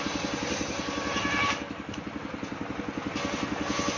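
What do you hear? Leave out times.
Large engine-driven circular saw blade ripping a green log lengthwise. The engine runs steadily the whole time, and the blade's rasping whine rises over it in several stretches of cutting, with short gaps where only the engine runs.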